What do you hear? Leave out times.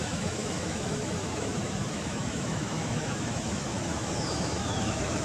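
Steady outdoor background noise.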